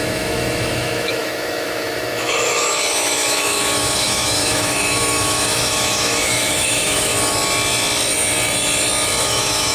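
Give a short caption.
DeWalt DW758 bench grinder running with its wheel spinning free.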